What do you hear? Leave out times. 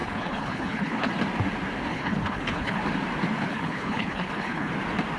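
A 10.25-inch gauge miniature train running along its track, heard from the riding car: a steady rumble of wheels on rail with irregular sharp clicks.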